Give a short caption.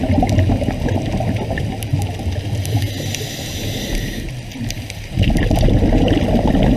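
Scuba diver breathing through a regulator, heard underwater.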